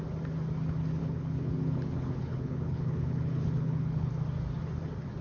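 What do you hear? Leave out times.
A steady low machine hum, with a few faint clicks.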